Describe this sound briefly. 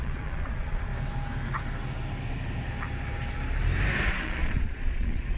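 Steady low rumble of a city bus engine running at the stop.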